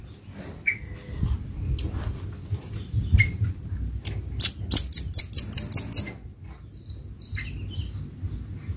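Velvet-fronted nuthatch calling: a few scattered single chips, then, about halfway through, a rapid run of about nine sharp, high notes lasting about a second and a half.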